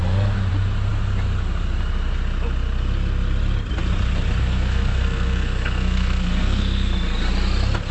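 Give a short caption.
Land Rover Discovery Td5's five-cylinder turbodiesel engine running under load off road, its pitch rising and falling as the driver works the throttle.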